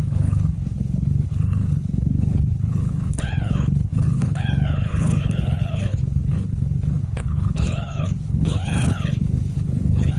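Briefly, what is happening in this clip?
A mother cat purring steadily close up.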